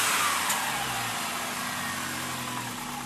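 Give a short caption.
Compound-turbocharged Subaru flat-four (GT35 and TD05 turbos) running on its first start after a coolant refill.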